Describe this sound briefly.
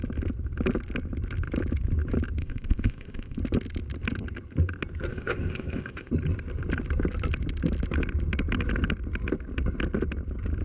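Heavy wind rumble on the camera microphone with constant rattling and crunching of tyres over a rough, leaf-covered dirt track during a fast ride downhill.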